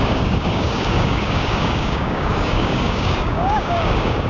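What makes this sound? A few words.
wind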